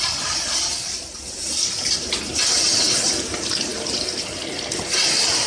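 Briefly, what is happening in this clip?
Water gushing and splashing from an FGB-180 automatic fish filleting machine's outlet, carrying fish bones and offcuts into a plastic tub.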